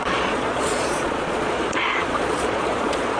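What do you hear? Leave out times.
A river running steadily over a rocky bed: a constant rushing of water. A few brief murmurs of a voice and scattered small clicks sound over it.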